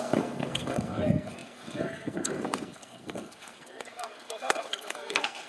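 Ball hockey play: scattered sharp clacks of sticks striking each other and the ball on a plastic tile court, mixed with players' shouting voices.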